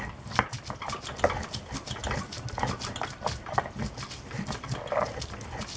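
Stone pestle grinding chilies on a flat stone mortar, with quick, irregular knocks and rasps of stone on stone.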